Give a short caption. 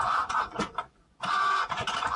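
Cricut Joy cutting machine cutting vinyl, its motors whirring in about five short start-stop bursts with brief pauses between them. Each burst carries a steady whine.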